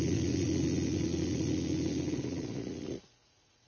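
Young bobcat growling: one long, low, rough growl that cuts off sharply about three seconds in.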